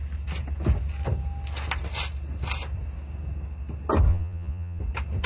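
Noise from a Toyota bZ4X's rear transaxle, heard from beneath the car, which the owner presents as a fault: a steady low hum with dull knocks, the loudest about four seconds in. A loud hiss starts near the end.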